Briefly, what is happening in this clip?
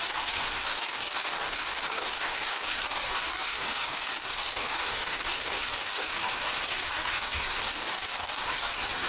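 Mountain stream trickling and splashing over small rock cascades into shallow pools: a steady rush of water.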